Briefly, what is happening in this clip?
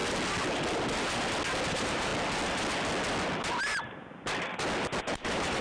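Heavy close-range gunfire, including an AK-47 rifle, so loud that it overloads the recording.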